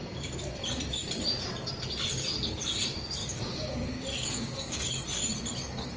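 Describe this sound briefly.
Ultrasonic dental scaler tip working against a dog's teeth, with irregular high-pitched squeaks and crackles throughout.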